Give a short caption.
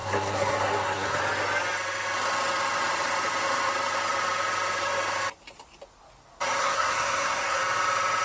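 Halifax 524 metal lathe running under power.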